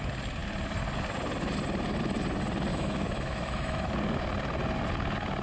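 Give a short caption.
Helicopter running close by.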